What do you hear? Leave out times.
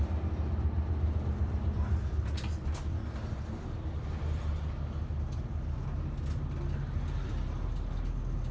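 Cabin noise of a moving diesel route bus: the engine and road rumble run continuously.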